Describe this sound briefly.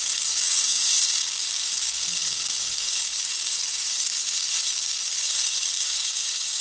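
LEGO Technic bricks, pins and plastic gears clicked and snapped together by hand, in scattered sharp clicks.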